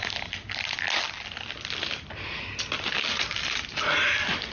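Plastic candy packaging crinkling and crackling as it is torn and peeled open by hand, in irregular sharp crackles, the loudest about a second in.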